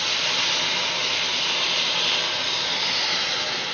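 Chicken fillets in a hot frying pan sizzling with a steady hiss of steam as water is poured in, which loosens the browned residue stuck to the pan.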